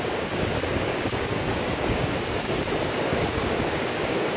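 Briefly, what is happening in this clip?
Steady, even wash of Gulf surf breaking along the beach, heard from high above, with some wind on the microphone.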